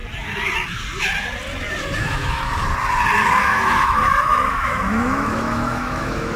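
Two drift cars sliding through a corner in tandem, tyres squealing and skidding under high-revving engines. The tyre noise is loudest about halfway through, and an engine rises in pitch near the end.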